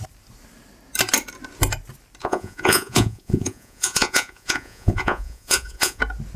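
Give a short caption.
Hand assembly of metal fittings: a run of clicks, clinks and scrapes as an angle grinder is fastened into a plywood jig with a hex key and bolts.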